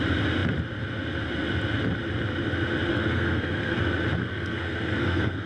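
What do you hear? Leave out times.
A car driving along a street: steady road, tyre and wind noise with the engine running underneath.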